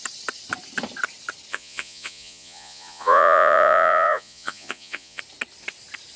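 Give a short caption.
Chickens pecking grain off hard concrete ground, a run of rapid sharp taps.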